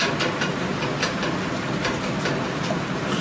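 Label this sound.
horse licking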